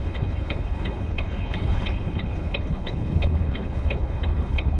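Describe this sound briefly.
Volvo FH13 500 truck's 13-litre straight-six diesel and tyre noise as a steady low rumble inside the cab.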